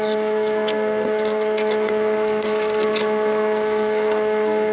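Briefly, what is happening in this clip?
A steady hum made of several even tones.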